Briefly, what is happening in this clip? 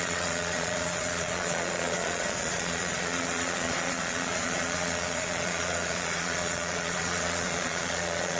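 Walk-behind concrete floor saw wet-cutting a concrete slab: its engine runs steadily under load while the blade grinds through the concrete, making a constant drone with a harsh cutting hiss over it.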